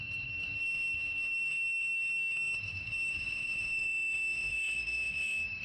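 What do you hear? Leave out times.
Double-stack intermodal freight train rolling past.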